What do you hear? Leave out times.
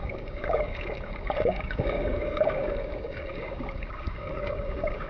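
Scuba diver breathing through a regulator underwater.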